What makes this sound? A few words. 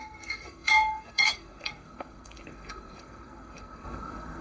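spoon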